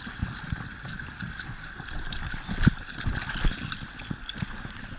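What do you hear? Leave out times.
Gordon Setter galloping, heard from a camera on her collar.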